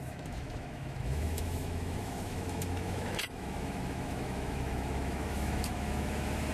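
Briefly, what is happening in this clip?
Cabin sound of a 1979 Ford Granada 3.0 automatic on the move: its 3.0 V6 engine and road rumble, with a whine that the driver suspects comes from the differential.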